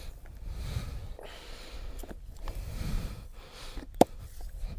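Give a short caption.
Hands rubbing and pressing oiled bare skin on a man's chest and shoulders: wet sliding, scraping sounds with scattered sharp clicks.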